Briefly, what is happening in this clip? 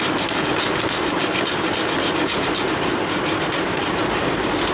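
A sheet of craft paper rustling and crackling as it is handled.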